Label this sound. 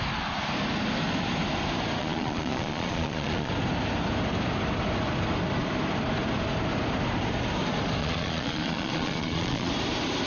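grain auger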